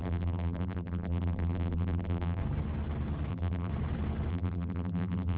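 Cessna 150L's four-cylinder Continental O-200 engine and propeller running with a steady drone, heard from inside the cockpit.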